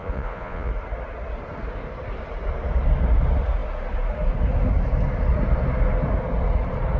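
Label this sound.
jet airliner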